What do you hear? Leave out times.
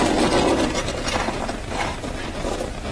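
Fine model-railroad ballast trickling and pattering off a plastic spoon onto N scale track ties.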